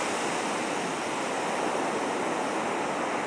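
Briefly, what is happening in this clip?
Ocean surf breaking and washing through the shallows.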